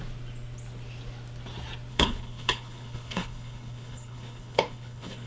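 Scattered knocks and clicks of a knife and raw venison being handled on a plastic cutting board, five or six in all, the loudest about two seconds in.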